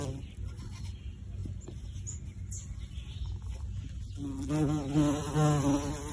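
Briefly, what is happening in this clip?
Bumblebee buzzing in flight.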